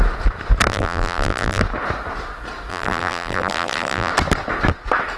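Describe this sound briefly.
Paintball markers firing.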